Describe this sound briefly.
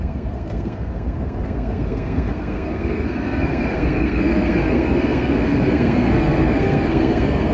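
A rail vehicle approaching and passing.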